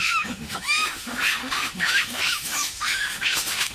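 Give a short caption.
Long-tailed macaques shrieking.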